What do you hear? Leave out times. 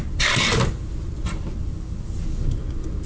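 A trading card being slid into a plastic penny sleeve and a rigid top loader.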